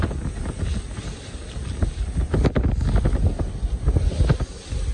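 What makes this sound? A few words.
wind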